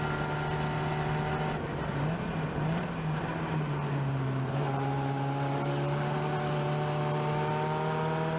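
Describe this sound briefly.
Open-wheel race car's engine heard from onboard at racing speed, its pitch climbing steadily between several quick upshifts.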